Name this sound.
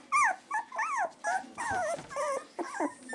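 puppy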